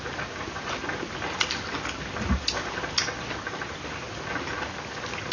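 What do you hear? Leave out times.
Close-up eating sounds: crispy boneless fried chicken chewed and noodles eaten, with many short sharp clicks of chopsticks against ceramic plates.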